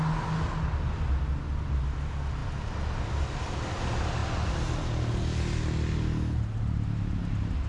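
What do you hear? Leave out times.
Car engine and road rumble heard from inside a car driving in slow city traffic.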